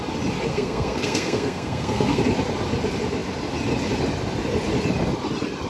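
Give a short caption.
Blue ICF-type passenger coaches of an express train rushing past at speed, wheels clattering over the rail joints.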